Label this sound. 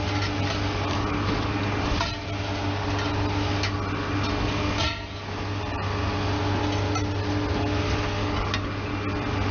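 scrap metal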